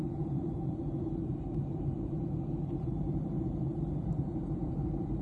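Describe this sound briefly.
Steady cabin noise of a SpiceJet Boeing 737 in flight, heard inside the cabin by the window: the turbofan engines and rushing air make a constant low drone that neither rises nor falls.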